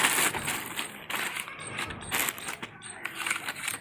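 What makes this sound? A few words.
selfie stick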